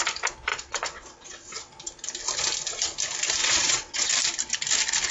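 Plastic bag of dry brownie mix crinkling and rustling as it is emptied into a mixing bowl: a run of quick crackles, getting denser about halfway through.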